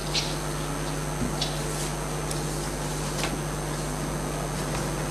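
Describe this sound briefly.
Steady electrical hum and hiss of a hall's sound system and recording chain in a pause in speech, with a few faint, brief ticks.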